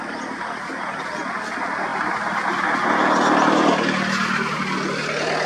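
Motor vehicle engine running close by with a steady hum, while a rush of engine and tyre noise builds to a peak past the middle and then eases as a vehicle passes.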